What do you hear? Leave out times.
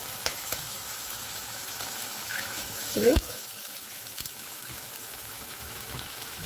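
Eggs frying in oil in a ceramic-coated frying pan, a steady sizzle.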